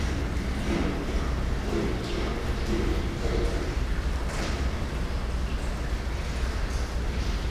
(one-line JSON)
{"title": "Muzej norosti, Museum des Wahnsinns, courtyard, Trate, Slovenia - light rain", "date": "2015-06-20 15:13:00", "latitude": "46.71", "longitude": "15.79", "altitude": "285", "timezone": "Europe/Ljubljana"}